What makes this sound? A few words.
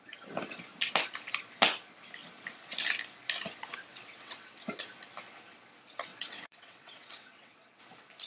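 wrapping paper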